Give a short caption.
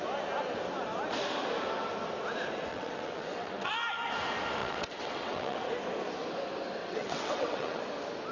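Taekwondo sparring in a hall full of voices: several short shouts and the sharp slaps and thuds of kicks landing on body protectors, over steady background chatter that echoes in the hall.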